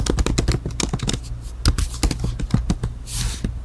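Typing on a computer keyboard: quick, irregular key clicks as a line of code is typed, over a low steady hum.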